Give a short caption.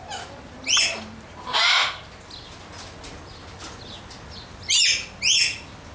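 Small birds chirping: about a dozen short, sharp calls at irregular intervals, a few of them fuller and lower in pitch.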